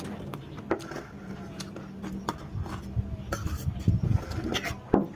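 Forks and spoons clinking and scraping against steel plates while eating noodles: a dozen or so irregular sharp clinks.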